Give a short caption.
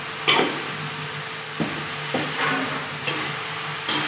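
Sliced sarputiya gourd frying in a kadhai with a steady sizzle, while a metal spatula stirs it, scraping and knocking against the pan several times.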